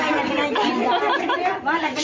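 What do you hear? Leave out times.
Indistinct chatter of a group of people talking over one another.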